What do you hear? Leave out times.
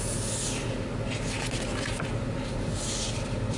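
Paper sticker sheets being flipped and handled: quiet rustling and sliding of the pages, with a few sharper paper flicks as sheets are turned, over a low steady hum.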